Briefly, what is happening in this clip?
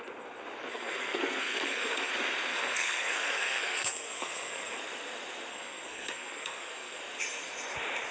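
Steady rain falling, with sharp drops striking a hard surface every so often.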